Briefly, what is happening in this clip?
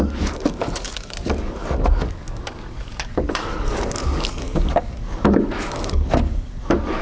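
A squeegee scraping in irregular strokes over the black defroster lines of a car's rear window as tint film is pressed onto the glass. The sound shows the film is not yet set on the lines, and harder pressure is needed.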